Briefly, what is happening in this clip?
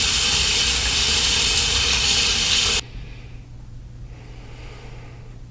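Water running steadily from a bathroom sink tap.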